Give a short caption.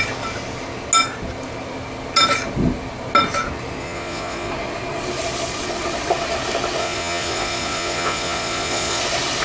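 Battered fish pieces deep-frying in hot peanut oil in a pot.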